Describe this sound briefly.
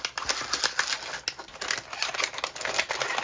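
Cardboard box being opened by hand and a plastic-wrapped puzzle cube slid out of it: continuous rustling and scraping with many small crinkles and clicks.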